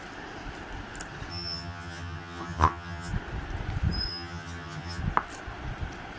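Dough being worked by hand in a bowl: soft low knocks and rubbing, with a sharp click about two and a half seconds in and a smaller one a little later. A faint, short, high chirp repeats about every two and a half seconds.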